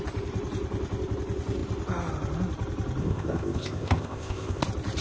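Small motor scooter's engine running steadily, with a few sharp knocks near the end.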